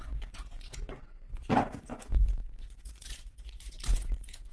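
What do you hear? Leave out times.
Foil wrapper of a baseball card pack torn open and crinkled by hand, in several short rips.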